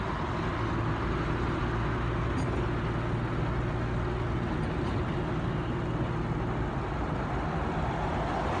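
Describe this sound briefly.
Road and engine noise inside a moving car's cabin at highway speed: a steady rush of tyre and wind noise with a low engine hum that comes and goes.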